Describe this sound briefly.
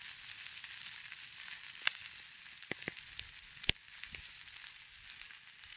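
Chicken pieces and vegetables frying in a wide steel pan over an ember fire.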